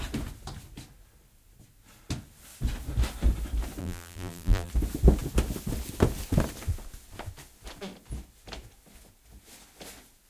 FX Footsteps Upstairs 01
walk, footstep, foley, step, steps, shoe, foot, footsteps